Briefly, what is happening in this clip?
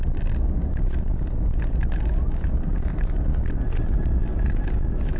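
Driving noise of a vehicle cruising at steady speed: a loud, steady low rumble of engine and tyres on the road, with frequent short ticks and rattles on top.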